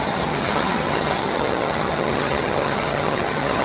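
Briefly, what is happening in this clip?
A steady, even rushing noise of a machine running, with no strikes, pauses or changes in level.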